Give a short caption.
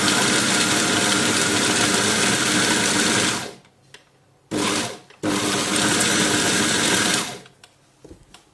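Arçelik Roboset food processor motor running steadily, its blade grinding roasted peanuts into paste; as the nuts grind finer the machine speeds up on its own.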